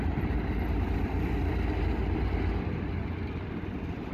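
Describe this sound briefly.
Diesel locomotive running as it pulls a freight train slowly past.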